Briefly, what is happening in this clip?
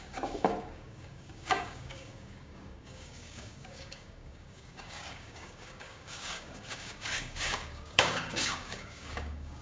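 Stiff card stock and a paper envelope being handled.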